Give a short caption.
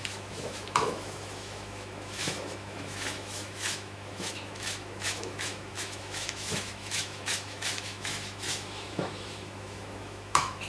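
Chinese ink brush sweeping across paper in quick, repeated strokes, each a short dry swish.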